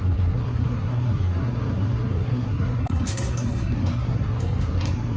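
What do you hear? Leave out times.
A steady low hum runs through the whole stretch.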